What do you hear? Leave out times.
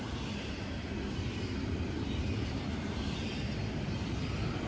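Florida East Coast Railway intermodal freight cars, trailer flatcars and container well cars, rolling past at close range.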